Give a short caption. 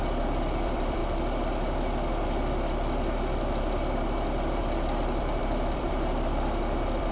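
A 2015 Cummins ISX15 inline-six diesel idling steadily.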